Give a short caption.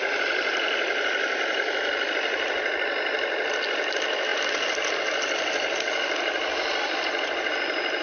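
1/14-scale RC hydraulic track loader running, with a steady whine from its electric motors and hydraulic pump and some rattling.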